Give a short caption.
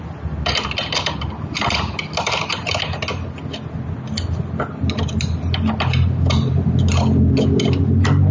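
A wrench on the rear axle and chain adjuster bolts of an electric dirt bike being worked loose: a run of irregular light metallic clicks and ticks.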